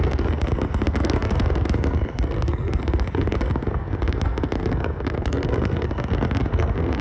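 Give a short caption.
Aerial firework shells bursting in a rapid, unbroken barrage of booms and crackles, the finale of a fireworks display.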